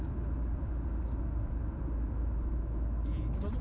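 Steady low rumble of a car driving along the road, engine and tyre noise heard from inside the cabin.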